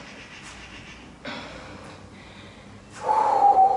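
A woman breathing hard during squats: a short, sharp breath out about one and a half seconds in, then a brief held voiced sound of effort near the end.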